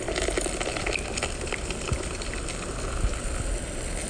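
Liquid fizzing and bubbling, a steady crackle of many small pops.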